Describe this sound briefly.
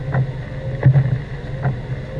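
Car cabin sound on a snowy road.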